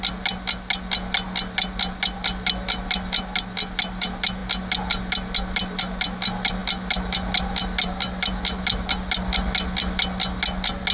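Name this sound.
ticking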